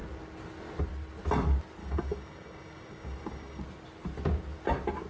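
Scattered light knocks and clicks as the weld-patched steel mortar part is handled and shifted on the work mat, the two sharpest about one and a half seconds in and five seconds in, over a faint steady hum.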